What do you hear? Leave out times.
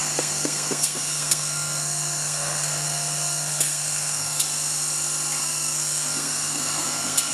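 Automatic cylindrical candle head sharpening machine running: a steady motor hum and whine, with irregular sharp clicks and clacks from its mechanism.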